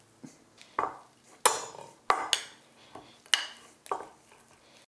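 Metal fork clinking and scraping against a glass mixing bowl while mashing chopped herbs into softened butter, about seven sharp clinks at an uneven pace.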